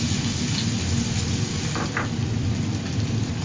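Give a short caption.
Chopped red onion and crushed garlic sizzling in hot oil in a pot.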